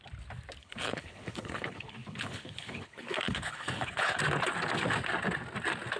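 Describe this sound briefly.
Scattered knocks and bumps on a wooden fishing boat, over the noise of the sea around the hull.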